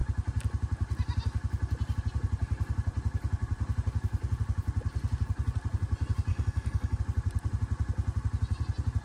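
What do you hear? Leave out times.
A steady engine drone running evenly at constant speed, low and dense, with faint steady tones above it.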